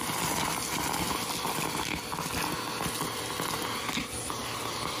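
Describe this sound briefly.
Vacuum cleaner running as its nozzle sucks up a pile of confetti, sequins, glitter and coins from carpet, with many sharp clicks and rattles as pieces are drawn into the nozzle.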